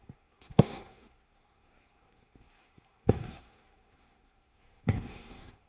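Embroidery needle pierced through taut cotton fabric, a sharp pop each time followed by a short rasp of six-strand embroidery floss being drawn through: three stitches, with a shorter fourth near the end.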